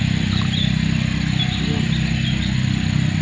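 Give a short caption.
Steady low engine drone, like a distant motor running without change, over outdoor background noise.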